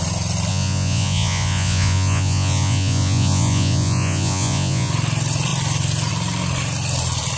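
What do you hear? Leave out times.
A stream of water pours steadily onto mushrooms in a plastic basin.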